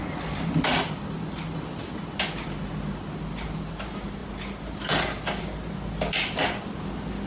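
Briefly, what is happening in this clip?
Automatic record-changer turntable cycling: a run of mechanical clunks and clicks as the mechanism operates.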